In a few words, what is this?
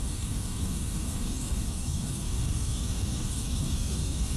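insects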